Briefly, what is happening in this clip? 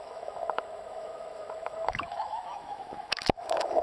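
River water heard through a camera held underwater: a muffled, steady hum of moving water with scattered sharp clicks and gurgles.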